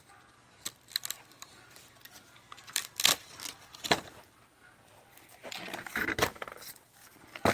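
Wood knocking and scraping as the freshly milled cedar slab and guide boards are handled: a few sharp knocks, a longer scrape about five and a half seconds in, then two more knocks near the end.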